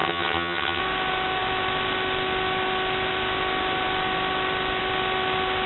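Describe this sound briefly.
Steady electrical hiss with a constant hum of several fixed tones that never changes pitch or level: recorder or video-link noise, not the sound of the flight itself.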